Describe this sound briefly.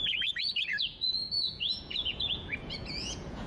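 Red-whiskered bulbul and Oriental magpie-robin singing.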